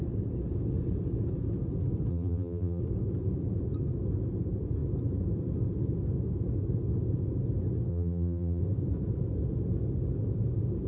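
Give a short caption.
Embraer E190 jetliner's twin GE CF34-10E turbofans at takeoff thrust, heard inside the cabin from a rear window seat: a loud, steady low rumble through the takeoff roll and climb-out, with a faint steady whine above it.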